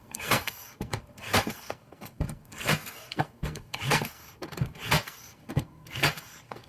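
Cordless 18-gauge brad nailer firing brads through a wooden furring strip into a stud: about six sharp shots, roughly one a second, with fainter knocks of the tool being moved along the strip between them.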